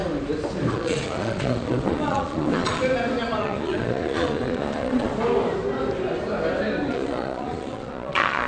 Unterbilk, Düsseldorf, Deutschland - Düsseldorf, Rheinturm, entrance and elevator
Entering the Rheintower through a ticket gate and then entering the lift and moving upwards to the visitor platform. The sound of the ticket gate followed by the sounds of visitors, the sound of the elevator door and an automatic voice inside the lift.
This recording is part of the intermedia sound art exhibition project - sonic states
soundmap nrw - sonic states, social ambiences, art places and topographic field recordings
Düsseldorf, Germany, 22 November 2012, 14:20